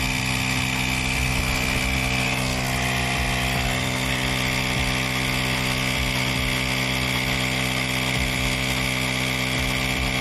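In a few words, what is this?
tyre inflator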